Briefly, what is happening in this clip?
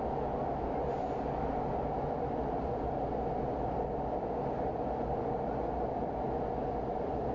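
Athens metro train (Line 1) running, a loud steady noise of wheels and motors heard from inside the carriage.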